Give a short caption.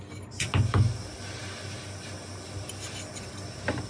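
Scattered small clicks, taps and scrapes of metal saxophone parts and tools being handled during repair work, over a steady low hum.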